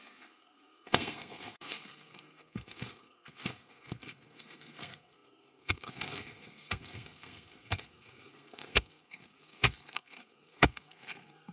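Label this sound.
cracking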